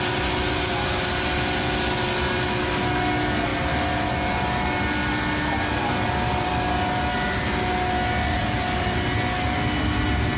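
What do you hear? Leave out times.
EREMA plastic recycling line running: a steady machine din of motor and fan whine, several constant tones over a broad rush.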